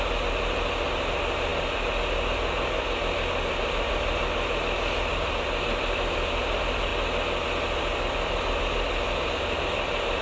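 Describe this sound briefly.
Diesel train engine idling steadily, a loud, even low rumble with a hum over it.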